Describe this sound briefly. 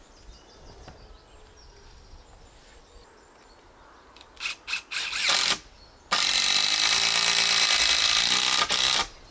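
Handheld power tool, a drill or driver, working into the shelter's wall logs: a few short trigger bursts.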